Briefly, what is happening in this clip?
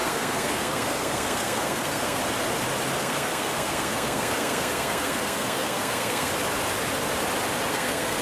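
Storm-swollen creek in flood, rushing loud and steady, with muddy water pouring out of a concrete culvert into the stream.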